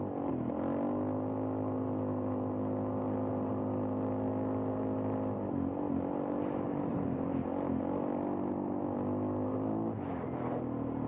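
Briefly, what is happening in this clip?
Quad (ATV) engine running under way, its revs climbing and dropping several times as the throttle is opened and eased off.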